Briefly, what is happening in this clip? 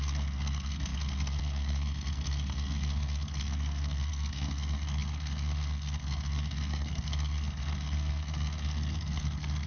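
North American SNJ/T-6 Texan trainer's nine-cylinder radial engine idling steadily on the ground, a low, even engine note with no revving.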